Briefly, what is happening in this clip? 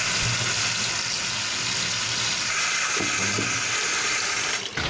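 Water running from a shower hose into a bathing tub.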